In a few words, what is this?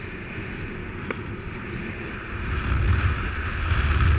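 wind noise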